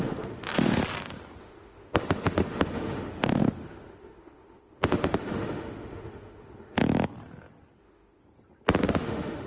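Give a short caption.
A 1.2-inch, 100-shot gold coconut tree fireworks cake firing in sequence.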